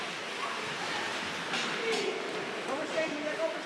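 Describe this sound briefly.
Many voices calling and chattering at once in an echoing ice arena, with no single voice standing out, and a few sharp knocks.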